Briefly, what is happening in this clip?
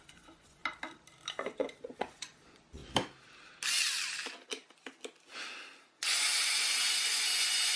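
Cordless power screwdriver driving in the screws that close the call button's housing.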